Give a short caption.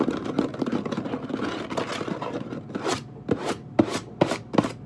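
Fingernails tapping and scratching fast and aggressively on a windowsill: a dense run of quick clicks and scrapes broken by a few short pauses.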